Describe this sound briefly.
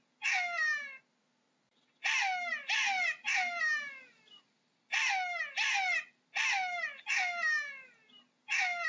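Jackal yelping: short, high calls that each drop sharply in pitch, coming in quick runs of two to four with short silent gaps between runs.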